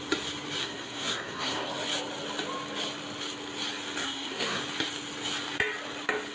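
Steel spatula stirring and scraping chopped onions and green chillies frying in oil in a kadai: a sizzle broken by repeated scraping strokes, a few a second, with a steady low hum underneath.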